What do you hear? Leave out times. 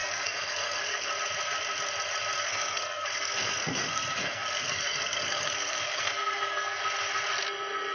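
Motorized drain-cleaning machine running steadily, spinning its spiral snake cable down a clogged drain.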